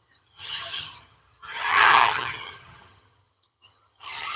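Rubber power cord of a mini grinder being untangled and handled: three soft rustling bursts, the middle one loudest.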